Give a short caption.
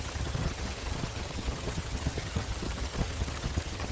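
Amplified noise from old silicon Miniplast transistors played as sound: a steady hiss with small pops.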